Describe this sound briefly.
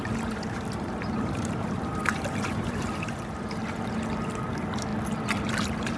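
Harbour ambience: a steady low rumble of vessel engines, with faint steady tones and water splashing.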